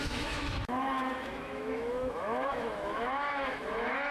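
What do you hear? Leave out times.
Snowmobile engine revving hard on a steep hillclimb, its pitch rising and falling again and again as the throttle is opened and backed off.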